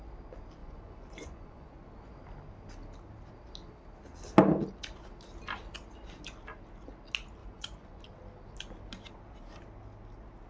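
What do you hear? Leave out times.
Close mouth sounds of a person eating rice with the fingers: chewing with many small wet clicks and smacks.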